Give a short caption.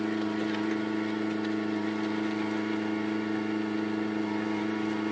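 JCB 330 skid steer's diesel engine running steadily while its hydraulic auger drills a post hole.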